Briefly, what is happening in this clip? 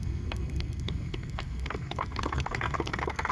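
A crowd clapping.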